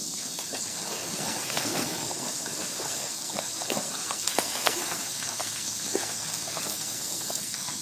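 A Siberian husky and a German shepherd wading and splashing in a shallow creek, with a run of light splashes and sloshes in the middle, over the steady trickle of flowing water.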